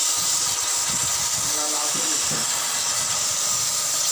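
Sandpaper pressed against a wooden table leg spinning on a lathe: a steady, high sanding hiss.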